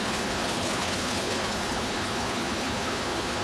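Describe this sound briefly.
Hurricane wind and rain.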